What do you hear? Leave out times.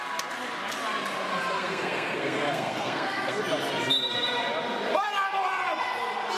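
A handball bouncing on the sports hall floor as players dribble, among many children's high-pitched shouts and cheers echoing around a large hall.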